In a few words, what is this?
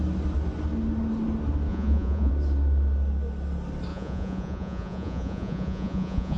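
welding arc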